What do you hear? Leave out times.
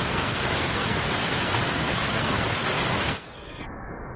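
Waterfall on the Steinen Bach crashing onto rocks, a loud steady rush of water.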